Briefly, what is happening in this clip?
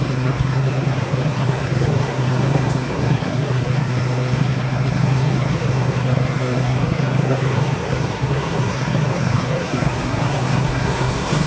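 Massey Ferguson tractor's diesel engine running steadily under load while pulling a plough through stubble.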